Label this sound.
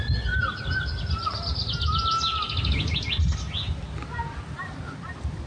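birds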